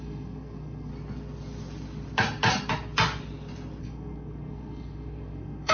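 A spatula scraping and knocking three times against a nonstick frying pan as an omelette is slid out onto a plate, then the pan set down on the gas stove's grate near the end, the loudest sound, with a short ring.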